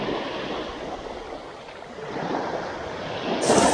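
Small waves washing up on a sandy shore in swells, with a louder rush near the end.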